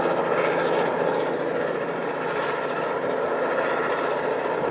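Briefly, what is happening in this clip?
Steam locomotive A4 Pacific 'Bittern' working a train at speed as it approaches, its exhaust beat and running noise growing steadily louder, with a steady hum underneath.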